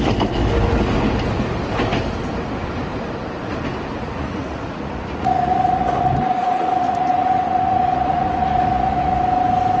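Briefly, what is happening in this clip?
Electric commuter train passing through a station at speed without stopping.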